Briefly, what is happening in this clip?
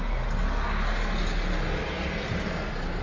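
A motor vehicle driving past on the street.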